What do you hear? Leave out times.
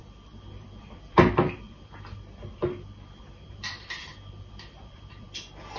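A person eating udon noodles with chopsticks from a handheld bowl.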